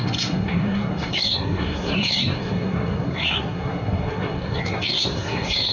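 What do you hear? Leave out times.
Budgerigars chirping: short, sharp, high chirps in quick clusters, repeated again and again.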